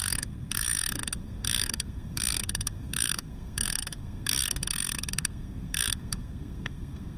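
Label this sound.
fishing reel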